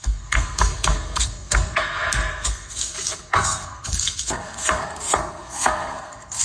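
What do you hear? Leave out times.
Stone pestle pounding and grinding red chilies and garlic with salt in a stone mortar (cobek).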